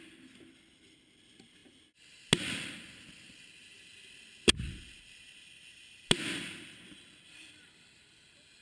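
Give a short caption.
A 60-tube fireworks battery firing shots one at a time, close up.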